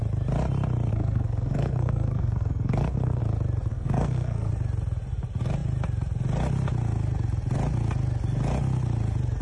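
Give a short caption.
Royal Enfield Meteor 350's single-cylinder engine idling through an aftermarket silencer with a deep, steady thump.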